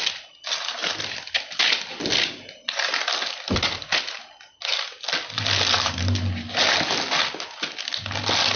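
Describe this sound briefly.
Plastic sleeves on carded jewellery pieces crinkling in repeated bursts as the packets are handled and shuffled between boxes.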